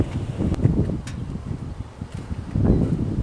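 Wind buffeting the microphone: an uneven low rumble that is strongest in the last second.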